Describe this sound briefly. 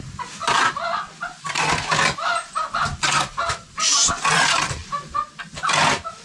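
Chickens clucking, a busy run of short calls with several louder, sharper ones standing out.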